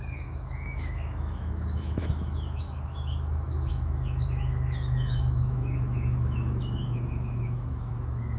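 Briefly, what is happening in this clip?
Birds chirping and singing in many short, overlapping calls, over a steady low rumble.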